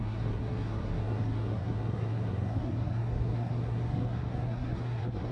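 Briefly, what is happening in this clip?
Harley-Davidson V-twin motorcycle engine running steadily on the road, a constant low engine note over a rushing haze of noise.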